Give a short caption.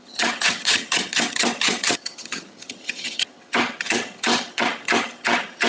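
Kitchen knife slicing green onion and chili peppers on a cutting board: quick rhythmic knife taps in three runs, the last run slower.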